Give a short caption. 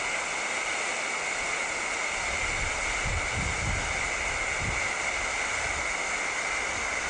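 A 35-year-old pyrotechnic red distress hand flare burning with a steady hiss. A few low wind rumbles on the microphone come and go.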